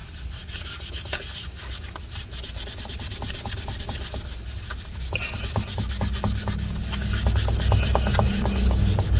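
A paper towel wet with rubbing alcohol scrubbing battery adhesive residue off the inside of a MacBook Pro's case. It is a continuous scratchy rubbing that gets louder from about halfway through.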